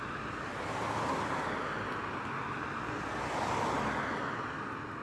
Lyons Rd, Austin, TX, USA - Springdale Rd Bridge
Daytime recording of the Springdale Rd Bridge. Mic facing East (away from road). I was surprised how busy it was at this time of day. I also didn't notice the humming pitch until I listened back.
Texas, United States of America, 4 November 2019